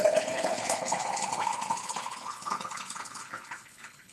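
Hot water poured from an electric kettle into a double-walled plastic tea bottle, the pitch of the filling rising steadily as the bottle fills, then tapering off near the end.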